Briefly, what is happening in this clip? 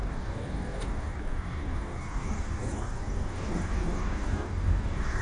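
City street traffic in binaural audio: vehicles running by with a steady low rumble.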